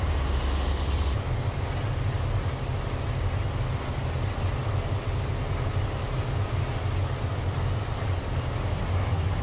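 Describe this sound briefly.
Boat engine running steadily, a loud low drone heard from inside the cabin.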